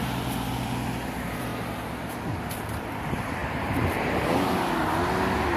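Road traffic passing on a dual carriageway: a motorcycle's engine fading as it rides away, then a car approaching, its engine and tyre noise swelling to the loudest point as it passes close near the end.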